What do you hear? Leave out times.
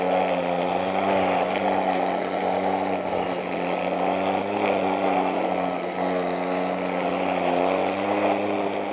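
A small engine running hard.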